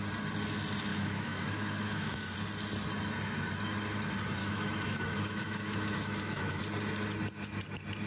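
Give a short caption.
A steady engine drone throughout.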